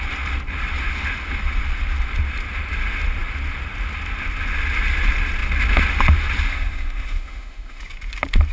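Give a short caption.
Downhill mountain bike descending a dirt trail.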